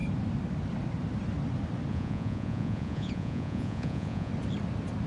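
Steady low rush of breaking surf, with three short, high, falling chirps from a small bird scattered through it.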